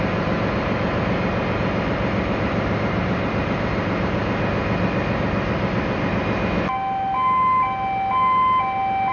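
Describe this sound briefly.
Steady, dense engine-room machinery noise.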